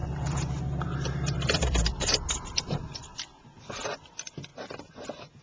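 Vehicle engine running under a rattling ride, then stopping about two seconds in, followed by scattered light clicks and rattles.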